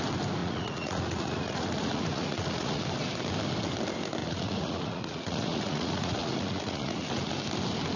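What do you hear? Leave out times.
Finale of a night mascletà: a loud, continuous barrage of firecracker explosions so dense that the bangs merge into one unbroken noise, with aerial shells bursting overhead.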